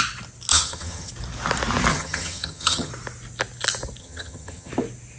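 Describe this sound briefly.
A puppy chewing and gnawing on a chew, with irregular crunching clicks.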